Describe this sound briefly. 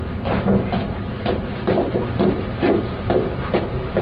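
Footsteps of a man with Parkinson's disease walking with short, quick steps.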